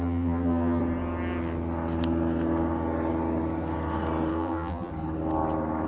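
Radio-controlled model airplane's engine and propeller running steadily in flight, the pitch shifting slightly near the end.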